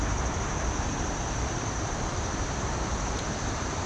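Steady rush of river water flowing over a shallow riffle, with a steady high-pitched hum on top.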